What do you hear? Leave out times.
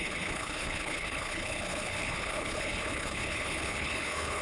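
Go-kart engine heard from the driver's helmet, running hard with its pitch rising and falling as the kart goes round the track, over a steady rushing noise.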